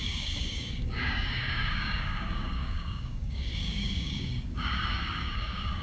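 A man's slow, deliberate breaths, each one a long faint rush of air lasting a second or two, with short pauses between them, taken while holding a strenuous balance stretch.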